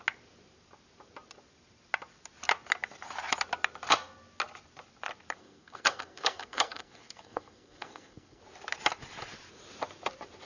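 Adventure Force plastic toy pistol being handled, making irregular sharp clicks and rattles that come in bunches about one and a half, five and a half and eight and a half seconds in.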